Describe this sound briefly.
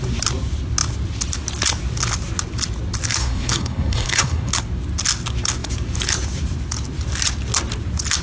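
A 3x3 speedcube being turned with bare feet.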